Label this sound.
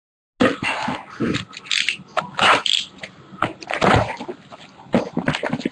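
plastic wrap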